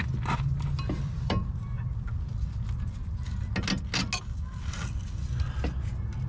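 Scattered metallic clinks and knocks of hand tools on the strut bolts of the van's front suspension, about five sharp ones, over a steady low hum.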